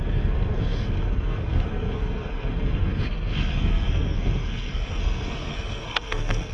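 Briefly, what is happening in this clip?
Heavy wind buffeting a GoPro's microphone on a moving bicycle: a loud, steady rumble that holds throughout.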